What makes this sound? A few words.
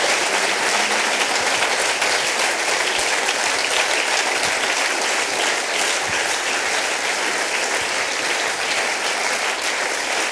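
applause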